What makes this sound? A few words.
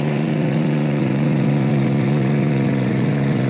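tractor engine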